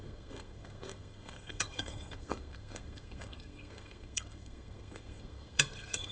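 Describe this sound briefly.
Close-miked eating: crisp bites of fresh cucumber slices and chewing of fried pasta.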